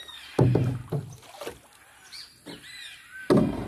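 Two heavy knocks on a boat, about three seconds apart, each with a short low rumble after it, as something strikes the hull.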